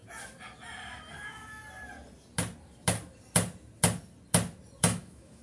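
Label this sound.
rooster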